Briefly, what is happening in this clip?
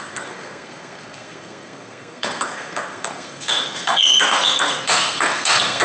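Table tennis rally.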